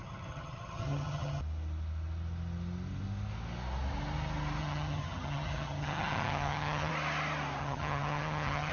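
Ford Super Duty pickup's swapped-in 12-valve Cummins diesel engine revving up and held at high revs, wavering up and down. From about a third of the way in, the spinning rear tyres add a loud screeching hiss of a burnout, which drops away briefly near the end.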